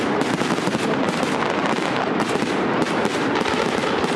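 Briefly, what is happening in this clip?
Large fireworks display going off: a dense, unbroken run of bangs and crackling from bursting aerial shells, steady in loudness throughout.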